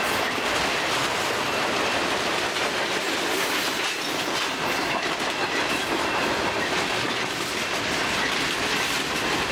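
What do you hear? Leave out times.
Freight cars of a long autorack train rolling past a grade crossing, their wheels clicking over the rail joints.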